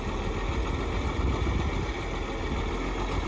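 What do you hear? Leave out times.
Farm tractor's engine running steadily up close while its front loader sets a round hay bale onto a flatbed trailer.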